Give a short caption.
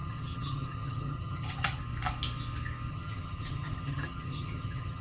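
Cat eating from a food-puzzle feeder.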